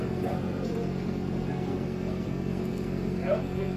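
Mini excavator's diesel engine running steadily at a constant pitch, with faint voices in the background.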